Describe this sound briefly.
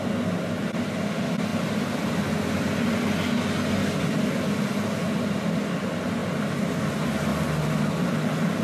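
Steady hum and noise inside a BKM 321 trolleybus cabin.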